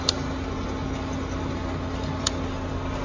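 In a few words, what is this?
coffee beans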